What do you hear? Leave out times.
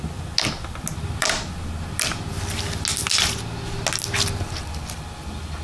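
Thick white glue-base slime packed with crunchy black sand-like bits, pressed and squeezed by hand.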